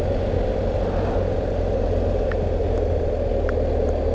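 Steady rumble of wind and road noise with the engine of a BMW GS Adventure motorcycle cruising at about 40 mph, heard from the rider's helmet-mounted camera.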